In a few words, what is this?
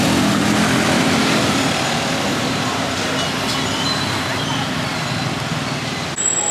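traffic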